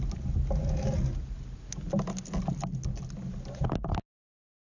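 Knocks and rattles of a fish being handled aboard a fishing kayak, over a low rumble; the sound cuts off to dead silence about four seconds in.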